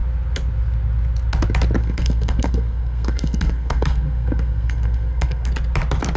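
Typing on a computer keyboard: quick runs of keystroke clicks with pauses between, the last run ending about a second before the end.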